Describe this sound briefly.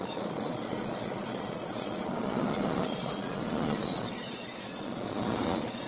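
Steel wheels of a slow-moving freight train squealing against the rails as covered steel-coil wagons and a DE 520 diesel locomotive creep into a siding.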